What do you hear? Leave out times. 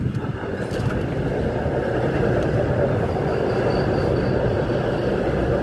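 Busan Metro Line 1 subway train pulling into an underground station. A rumble swells as it approaches.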